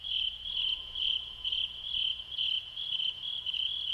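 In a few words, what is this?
insect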